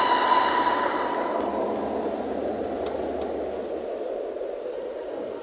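Sports hall ambience with a steady tone that sets in just after the start and fades away over about three seconds, and two light clicks near the middle.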